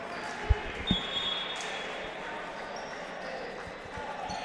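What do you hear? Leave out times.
A volleyball bouncing on a hardwood gym floor.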